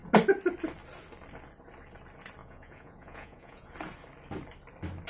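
Scattered light clicks and knocks, the loudest a sharp knock about half a second in.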